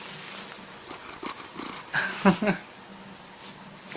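Domestic tabby cat purring steadily, close to the microphone, with brief rustling of handling and a woman's short laugh about halfway through.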